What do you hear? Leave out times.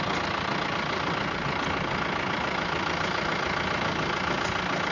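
Vehicle engine running steadily while driving along a road, heard from on board, with a loud, even drone.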